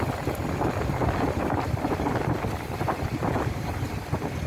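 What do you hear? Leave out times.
Wind buffeting the microphone in uneven gusts over the steady low rumble of a boat's engine.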